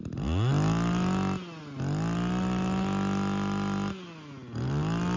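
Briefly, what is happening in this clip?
Echo Kioritz SRE2625 brush cutter's 26cc two-stroke engine, revved up again and again: each squeeze of the throttle sends the pitch climbing to a high, steady scream, with a brief drop between squeezes.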